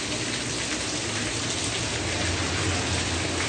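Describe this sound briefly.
Heavy rain.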